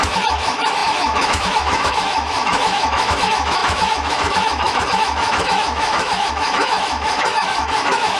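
Air-cooled VW flat-four engine running steadily, with a regular low thump about twice a second.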